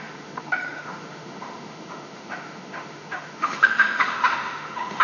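Wild turkeys calling from the roost: scattered short calls, then a louder, rapid run of calls about three and a half seconds in, a gobble.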